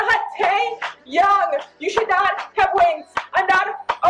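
A woman's excited wordless vocalizing: loud, rapid squeals and yells in short bursts, several a second, with wavering pitch.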